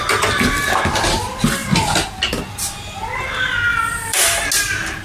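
Sharp clicks and knocks of burner caps and parts being handled on a glass-top gas stove: three loud clicks in the later half, with lighter handling taps before them.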